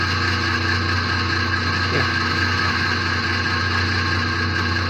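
Steady hum with several fixed tones, like a machine running. There are no clear knocks or other events.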